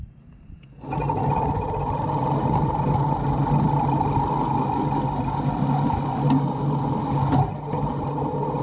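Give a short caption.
Sun Joe MJ502M 20-inch manual reel mower being pushed through grass, its spinning reel blades making a steady whir as it cuts.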